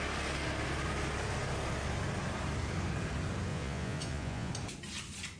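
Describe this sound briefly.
A passing road vehicle.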